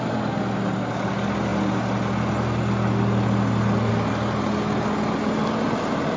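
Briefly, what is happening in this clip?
Diesel engine of a heavy Volvo FH tractor unit pulling a heavily loaded low trailer. The engine runs steadily, its pitch sliding down and rising again as the truck moves slowly with the load.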